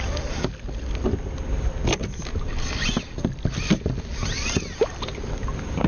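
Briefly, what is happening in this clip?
Kayak paddle strokes splashing and water slapping the hull of a fishing kayak, over a steady low rumble of wind on the microphone.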